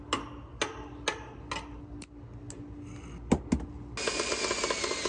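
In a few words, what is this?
metal strap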